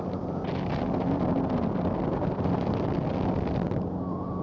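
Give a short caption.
Flex-wing microlight trike's engine droning steadily at cruise in flight.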